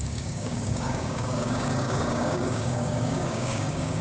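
Battered eggplant slices sizzling as they deep-fry in hot oil, over a steady low hum.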